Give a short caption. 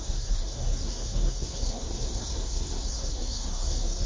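Busy city ambience.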